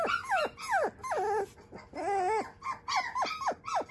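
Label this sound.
puppy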